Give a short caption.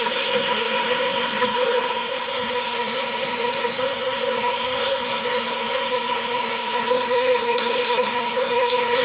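Benchtop drill press motor running steadily with a constant hum and whine, with a few faint ticks.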